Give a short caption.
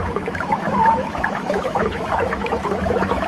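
Shallow forest stream running steadily.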